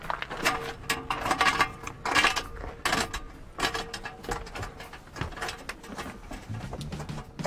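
Irregular knocks, clicks and rattles of people climbing the fold-out metal steps into a truck camper and moving around inside it, with a faint steady hum underneath.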